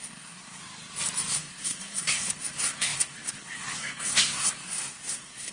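Small spotted snakehead fish being scraped and cut against the curved iron blades of two floor-standing bontis: faint, irregular rasping scrapes that begin about a second in, over a low steady hum.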